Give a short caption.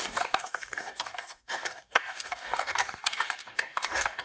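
Plastic clicking and rattling of a wire harness clip and the headlight's plastic housing being worked loose by hand, dense and irregular.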